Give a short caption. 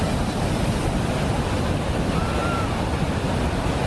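Whitewater rushing steadily through a narrow rock canyon.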